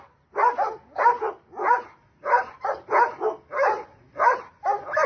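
Large dogs barking repeatedly at a cat up a tree, about two barks a second, with some barks coming in quicker succession partway through.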